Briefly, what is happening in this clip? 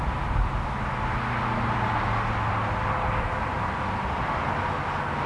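Road traffic and vehicle engines humming steadily with a low rumble.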